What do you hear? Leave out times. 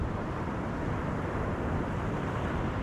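Steady road noise of a car driving, a constant rush of tyres and wind with no change in pace.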